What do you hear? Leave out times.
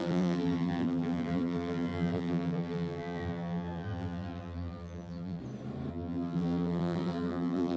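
Toyota GR GT3 race-car prototype's twin-turbo V8 engine.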